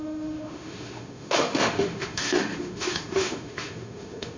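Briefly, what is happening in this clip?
Kitchen containers and utensils being handled.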